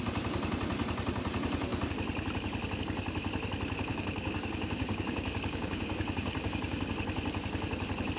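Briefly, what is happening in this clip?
Small motor driving a homemade model rice thresher drum, running steadily with a fast continuous rattling clatter as rice grains pass through and spill out of the chute.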